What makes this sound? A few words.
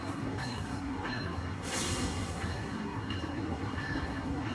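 locomotive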